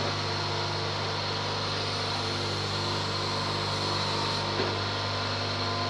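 Steady machine hum with a faint high whine, unchanging throughout; no knocks or tool strikes.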